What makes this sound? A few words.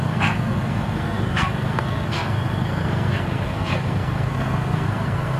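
airplane engine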